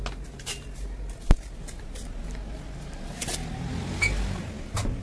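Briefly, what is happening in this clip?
Low rumble with scattered small clicks and taps from handling.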